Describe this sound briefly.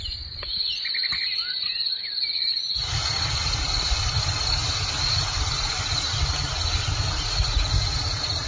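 Outdoor rural ambience: a steady high insect drone, typical of crickets, over low rumbling noise, with a few faint bird chirps.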